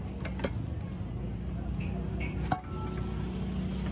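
Food-stall clatter: a few sharp clinks of utensils and containers over a steady low hum.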